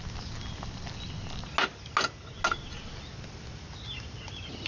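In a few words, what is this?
plastic packet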